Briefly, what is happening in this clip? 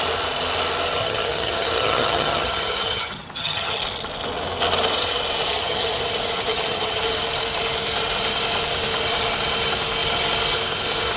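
Wood lathe spinning a wooden blank while a hand-held turning chisel cuts into it: a continuous rasping, scraping cut as the wood is turned to a round shape.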